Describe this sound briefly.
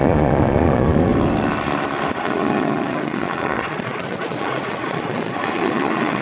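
Mercedes W14 Formula 1 car's turbocharged V6 hybrid engine.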